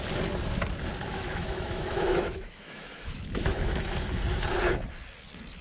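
Wind rushing over the microphone with rumbling tyre noise as a mountain bike rides through dirt trail jumps: two stretches of rushing, with a short lull about halfway and another near the end.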